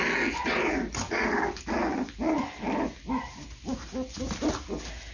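Three-week-old puppies play-fighting, giving a rapid string of short barks and growls about three a second, loudest at the start and fading away near the end. These are normal puppy noises for this age.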